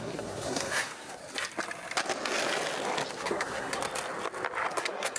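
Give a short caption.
Skateboard riding on concrete: the urethane wheels roll with a rough rumble, the board scrapes along a concrete ledge, and there are many sharp clacks and clicks from the board and from the wheels crossing pavement joints.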